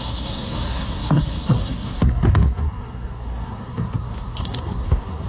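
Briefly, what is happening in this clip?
Old Town PDL kayak pedal drive whirring steadily as the boat is pedalled along.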